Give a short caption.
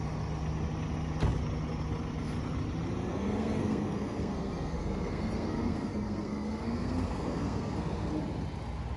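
Fire rescue truck's engine idling with a steady low hum.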